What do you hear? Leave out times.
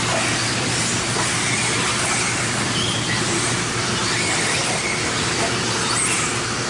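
Several electric 1/10-scale 2WD modified-class RC buggies racing: high-pitched motor whine and tyre noise in a steady din, with a steady low hum underneath.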